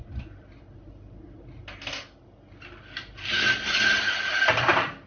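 A few light clicks and knocks and a short scrape as a kitchen window is shut. Then a venetian blind is let down, its slats and cord running with a steady rasping whirr and a thin whine for about a second and a half near the end.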